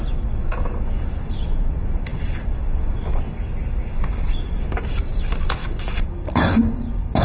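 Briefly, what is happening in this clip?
A few short coughs over quiet room tone.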